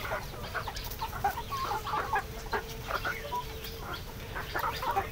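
A flock of free-range desi chickens clucking quietly, many short calls from different birds overlapping.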